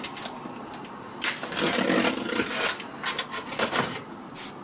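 Cardboard shipping box being handled and its packing tape picked at by hand. A sharp knock comes about one and a half seconds in, followed by scraping and rustling of cardboard, with another click around three and a half seconds in.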